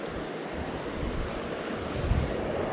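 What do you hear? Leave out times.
Rushing whitewater of a river rapid, growing steadily louder as the canoe runs down into it.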